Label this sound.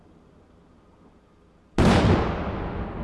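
firework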